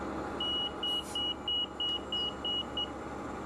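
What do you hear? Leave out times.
City transit buses running and pulling away, the engine drone steady.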